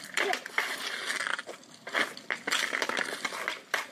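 Hockey stick clacking and scraping against the ground and ball as a kid stickhandles: a string of sharp, irregular knocks.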